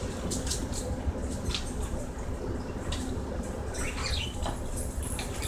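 Kittens playing on a hard wooden floor: quick light clicks and scrabbles of paws and claws, with a brief high squeak about four seconds in, over a steady low hum.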